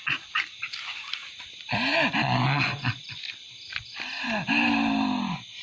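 A person's voice making long wordless vocal sounds: two drawn-out cries, one about two seconds in and one about four seconds in that dips in pitch and then holds steady, with a few short clicks in between.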